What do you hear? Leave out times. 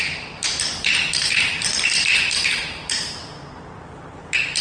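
Several handheld dog-training clickers clicking in scattered, overlapping bursts, with gaps between them. Each click marks a movement as the right behaviour, the cue that a reward is earned.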